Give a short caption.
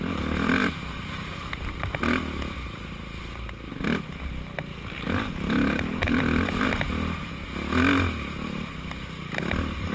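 Dirt bike engine revving up and falling back over and over under hard riding, with scattered clattering knocks from the bike over rough ground.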